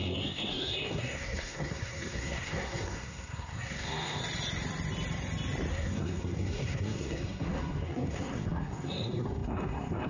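Busy city road traffic: a continuous rumble of passing cars, motorcycles and trucks.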